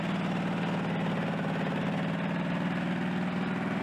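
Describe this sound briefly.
Small engine of a home-built miniature tractor running steadily at a fairly constant speed.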